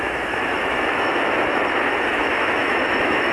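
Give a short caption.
Radio static: a steady hiss, band-limited like a voice radio channel, with a thin whistling tone slowly rising in pitch and a few scattered clicks.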